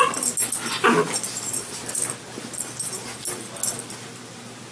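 West Highland white terrier puppy giving two short vocal sounds that drop in pitch, one at the start and one about a second in, as it rolls and rubs on a duvet; bedding rustles in short bursts until about four seconds in.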